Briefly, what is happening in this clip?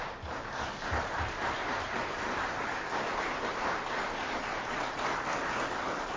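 Audience applause from a small seated crowd clapping.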